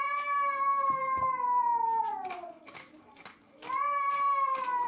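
A house cat meowing twice in long, drawn-out calls, each sliding down in pitch, the first running about two and a half seconds and the second starting near the end. Between the calls come light clicks, which fit a seasoning shaker being shaken.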